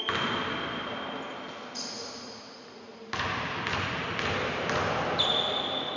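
A basketball bouncing on the gym floor about five times, each bounce echoing around the hall, as a player dribbles at the free-throw line. A thin, high squeal is heard twice.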